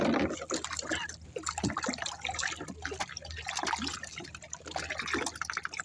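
Irregular dripping and splashing of seawater from a wet multi-hook handline and its hooked small fish as they are hauled into the boat and unhooked.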